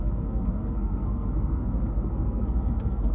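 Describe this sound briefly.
Steady low rumble of a car's cabin with the engine running, with a few faint clicks over it.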